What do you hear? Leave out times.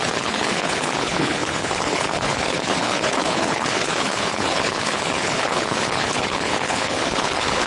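Light rain falling steadily on a wet paved street, an even hiss of drops.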